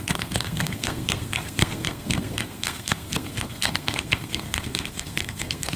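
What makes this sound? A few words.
hands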